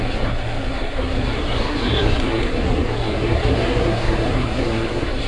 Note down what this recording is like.
At the beach in the early morning. The sound of the sea waves, seagulls and the sonorous drum of big garbage cans that are emptied in this early daytime. international ambiences and scapes and holiday sound postcards